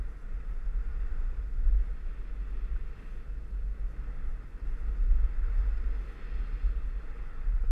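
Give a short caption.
Wind buffeting the microphone of a camera carried down a ski slope, a loud uneven low rumble, over a fainter steady hiss of sliding on groomed snow.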